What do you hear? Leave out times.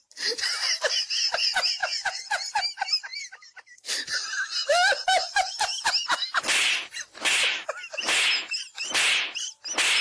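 Rapid high-pitched laughter in quick chains of short bursts.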